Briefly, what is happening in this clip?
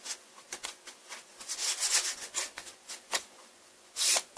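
A small stack of cards being shuffled and handled by hand: an irregular run of light flicks and clicks, broken by a few longer riffling rustles.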